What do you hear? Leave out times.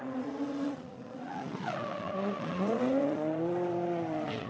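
BMW drift cars' engines revving up and down hard through slides.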